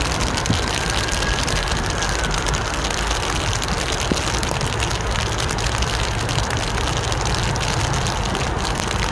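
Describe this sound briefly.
Steady rain falling by a river.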